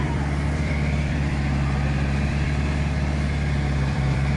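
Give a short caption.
Tractor engine running steadily while powering a Hasatsan H 4000 tree shaker clamped to a walnut trunk.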